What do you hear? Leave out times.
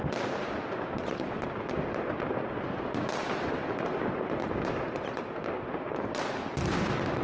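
Fireworks and firecrackers going off all over the city at once: a dense, unbroken crackle packed with sharp bangs.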